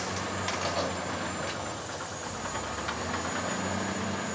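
Large wheel loader's diesel engine running steadily as the machine pushes dirt.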